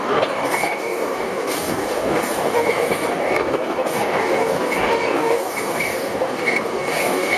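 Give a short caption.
Wheels of a steam-hauled passenger train running on the rails, heard close to the coaches.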